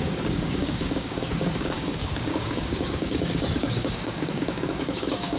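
Fork stirring powdered seasoning mix into water in a glass measuring cup, clinking and scraping against the glass in quick, uneven strokes, several a second.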